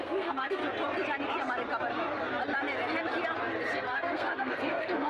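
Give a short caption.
A woman speaking close to a handheld microphone over the chatter of a crowd pressing around her.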